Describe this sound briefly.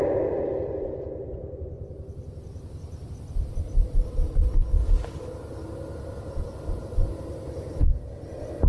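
Horror film soundtrack.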